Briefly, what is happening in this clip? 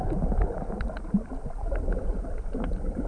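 Underwater sound picked up by a camera submerged while snorkelling: a loud, muffled rumble of moving water with scattered sharp clicks and crackles.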